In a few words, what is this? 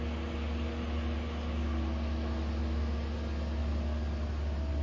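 excavator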